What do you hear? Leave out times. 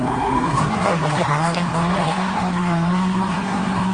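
Nissan Silvia drift car's engine heard from inside the cabin during a drift, held at high revs.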